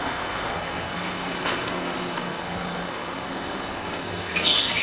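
Steady background hiss with a faint hum, then a bird starts chirping rapidly near the end, quick high chirps several times a second.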